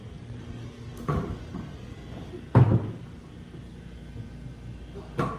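Stunt scooter doing tricks on concrete: three sharp clacks of the deck and wheels landing, about a second and a half apart, the loudest near the middle.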